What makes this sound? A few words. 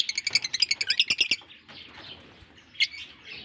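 lovebird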